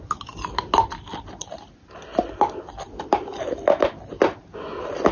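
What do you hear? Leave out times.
Close-miked chewing of hard baked clay pieces.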